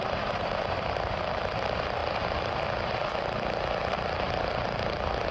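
Boeing 787 airliner's twin jet engines at takeoff thrust during the takeoff roll and rotation, a steady, loud rushing jet noise.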